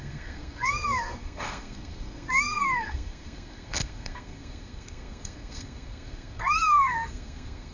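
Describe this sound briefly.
Very young kitten mewing.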